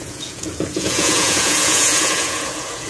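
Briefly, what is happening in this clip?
Shredded chicken and onions sizzling in a stainless steel pot as they are stirred with a wooden spatula.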